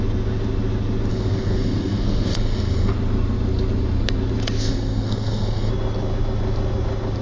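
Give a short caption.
Car engine hum and cabin rumble heard from inside the car.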